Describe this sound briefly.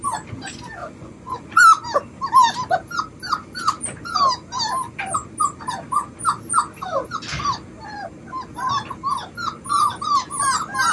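Labrador retriever puppies whining and yipping: many short, high squeals in quick succession, several pups at once.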